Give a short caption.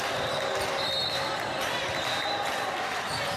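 Indoor volleyball rally: sneakers squeaking on the court, the ball being struck, and players and spectators calling out, echoing in a large hall.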